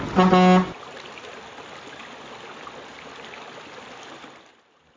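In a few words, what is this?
horn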